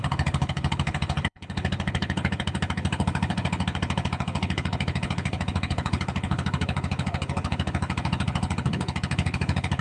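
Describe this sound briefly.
Small boat engine running steadily at close range, a rapid even thumping.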